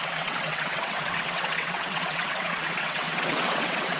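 Small creek running over rocks, a steady water sound.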